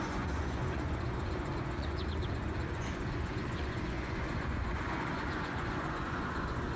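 Outdoor road traffic noise, steady, swelling as a vehicle goes by about four and a half seconds in, with a low, uneven wind rumble on the microphone.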